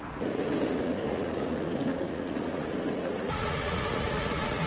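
Steady city street noise, possibly a passing train or traffic, that jumps abruptly in level about half a second in and changes character again, turning brighter and hissier, about three and a half seconds in.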